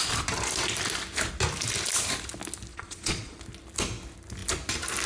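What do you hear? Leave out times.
Hands squishing and kneading sticky glitter slime packed with foam beads, giving a wet crackling and popping.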